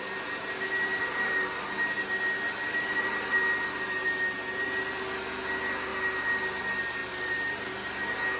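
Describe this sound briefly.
Oreck XL upright vacuum cleaner running steadily as it is pushed over carpet, with a constant high-pitched whine over the rush of air.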